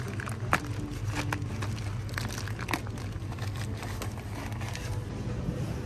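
Plastic shrink-wrap on packs of flour crinkling and crackling in irregular bursts as the packs are grabbed and handled on a shop shelf, over a steady low hum.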